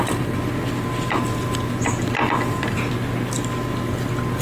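Near quiet with a few faint, scattered clicks from someone dipping bread into a ceramic bowl of sauce and eating it, over a faint steady hum.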